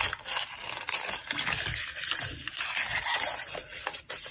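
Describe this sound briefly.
A sheet of paper being folded by hand, crinkling and scraping as creases are pressed down.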